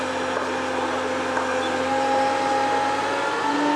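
Fire brigade turntable ladder's engine and hydraulic pump running with a steady whine as the ladder moves. The pitch steps up about three and a half seconds in.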